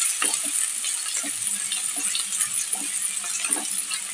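Chopped onion sizzling in hot oil in a kadhai while a spatula stirs it, knocking and scraping against the pan every second or so. The onion is being lightly sautéed.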